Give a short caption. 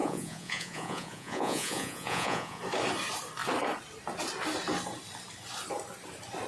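Wooden spatula scraping and knocking against the inside of a clay pot, in irregular strokes, as crab masala is stir-fried.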